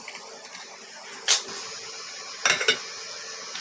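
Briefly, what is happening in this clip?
Scattered sharp clinks and knocks of kitchenware being handled (a rice-cooker pot, its lid and dishes) over a steady hiss.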